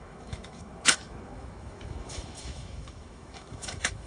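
Stunt scooter on a concrete skatepark: a steady low rumble of the wheels rolling, with one loud sharp clack about a second in and two quick clacks near the end as the scooter strikes the concrete.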